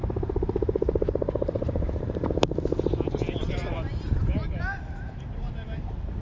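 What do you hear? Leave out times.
Low wind rumble on a chest-mounted action camera's microphone.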